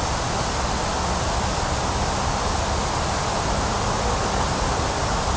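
Steady outdoor background noise: an even hiss with a low rumble underneath and no distinct sounds standing out.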